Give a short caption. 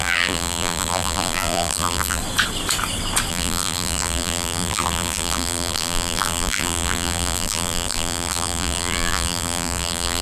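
Close-up eating sounds as chicken curry is eaten by hand: chewing, lip smacks and scattered sharp clicks of fingers and food on a plate. A faint steady high-pitched chirring runs underneath.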